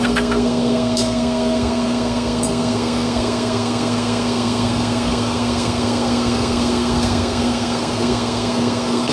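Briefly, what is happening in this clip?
A steady electrical hum from a room appliance running, with scattered light clicks and taps from people eating duck by hand, chewing and handling bones and a spoon.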